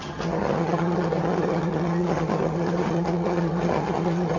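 MRT Jakarta Ratangga electric train heard from inside the car as it pulls out of an elevated station: a steady low hum with a few overtones over running noise, growing louder about half a second in and then holding level.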